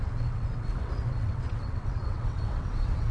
hochdahl, neanderkirche, friedhof
project: :resonanzen - neanderland soundmap nrw: social ambiences/ listen to the people - in & outdoor nearfield recordings
friedhof an der neanderkirche